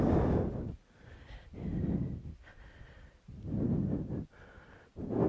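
A man breathing heavily close to the microphone: four loud breaths, one every second and a half or so.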